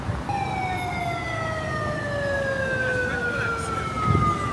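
A siren wailing one long slow note that slides steadily down in pitch for about four seconds, starting about half a second in, over street background noise.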